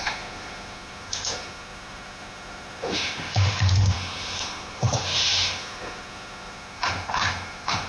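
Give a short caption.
Computer mouse and keyboard clicking in short clusters of quick taps.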